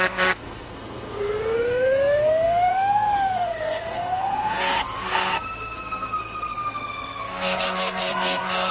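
Fire truck siren wailing up and down in pitch, broken by groups of short horn blasts near the start, about four and a half seconds in, and a longer run of blasts near the end, all played backwards.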